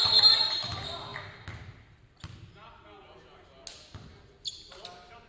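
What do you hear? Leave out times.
Live basketball game sounds in a gymnasium: the ball bouncing on the hardwood court and indistinct voices from players and the bench.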